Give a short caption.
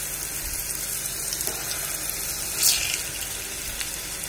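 Idli-batter bondas deep-frying in hot oil in an iron kadai.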